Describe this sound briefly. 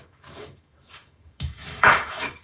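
Cleaver slicing raw chicken breast on a wooden cutting board.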